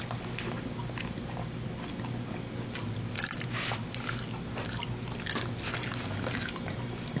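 Dachshund biting and chewing a crunchy duck-and-cheese dog treat, with irregular crisp crunches that come thickest in the second half.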